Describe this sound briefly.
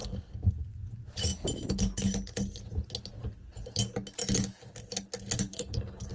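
Hex key turning the cylinder bolts of a Poulan 3400 chainsaw by hand: irregular small metallic clicks and clinks of the key against the bolt heads and cylinder.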